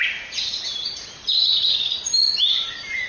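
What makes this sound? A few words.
bird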